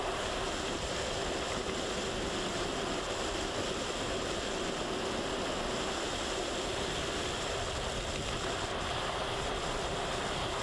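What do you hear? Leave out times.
Loud, steady rush of freefall wind over a skydiver's camera microphone.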